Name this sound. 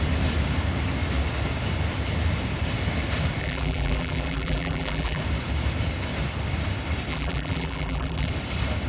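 freight train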